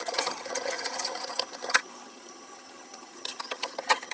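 Phillips screwdriver turning out the screws that hold an electric meat slicer's blade: a run of small metallic scraping clicks, a sharp click about two seconds in, then quieter, with more clicks near the end.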